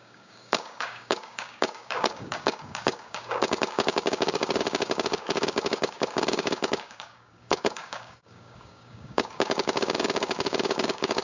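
Vicious Geo 2 paintball marker with its stock Shaft4 barrel firing. It fires a few single shots a fraction of a second apart, then two long, fast strings of shots with a short break between them.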